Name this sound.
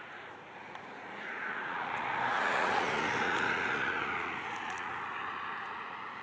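car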